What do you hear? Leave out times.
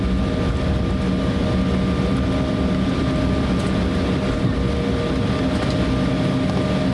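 Cabin noise of an Embraer E170 rolling out after landing and turning off to taxi: the steady hum of its General Electric CF34 turbofans.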